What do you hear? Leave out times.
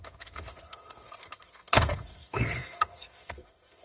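Plastic clicking and rattling as a car dashboard navigation display unit is handled and pried off its clips.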